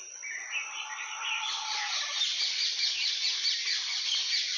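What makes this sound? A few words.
birds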